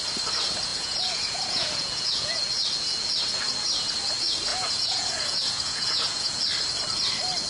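Wetland ambience: a small bird repeats a short falling chirp about twice a second over a steady high whine, with soft, low, rising-and-falling calls now and then.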